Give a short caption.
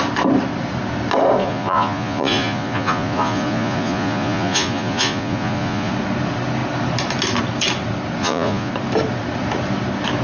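Heavy kitchen knife knocking and tapping on a wooden cutting board as it cuts through snow crab legs and shell, in irregular sharp strikes, a few louder than the rest, over a steady low hum.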